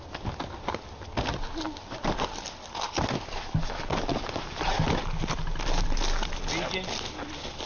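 Irregular thuds and knocks of boots landing and hands striking wooden rails as a person vaults a row of low wooden obstacle-course rails.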